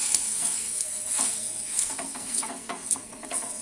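Wooden spatula stirring and scraping semolina and vegetables around a hot non-stick kadai in irregular strokes, over a steady frying sizzle.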